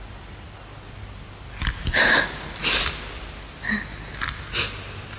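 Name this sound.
sniffing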